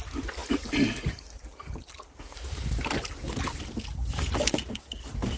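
Rowboat oars dipping and pulling through the water, with short clicks and splashes in uneven clusters. A low wind rumble on the clip-on microphone runs underneath.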